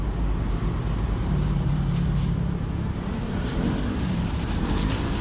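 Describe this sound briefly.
Street traffic: a steady low rumble of vehicle engines.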